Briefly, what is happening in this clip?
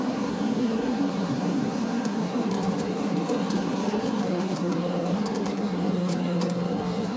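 Steady mechanical drone of automatic car wash machinery with a low hum.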